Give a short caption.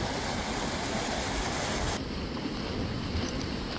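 Wind buffeting the microphone: a steady rushing hiss with an uneven low rumble.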